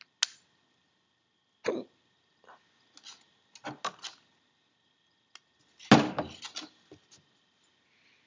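Small metal turbocharger parts, the thrust collar and an aluminium seal plate, being handled and set down on a workbench: a sharp click, scattered knocks and clinks, and the loudest knock with a short rattle about six seconds in.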